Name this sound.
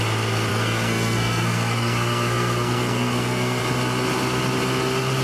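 outboard motor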